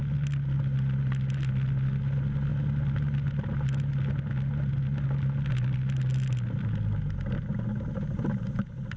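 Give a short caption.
ATV engine running as the quad is ridden over grassy trail, its note holding steady.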